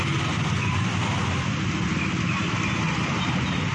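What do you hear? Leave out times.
Road traffic: a steady mix of motorcycle and car engines running.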